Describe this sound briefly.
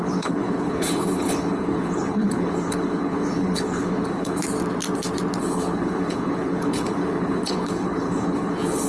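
Eating crab by hand: scattered sharp cracks and clicks of crab shell being pulled apart, and sucking and smacking at the meat, over a steady hum.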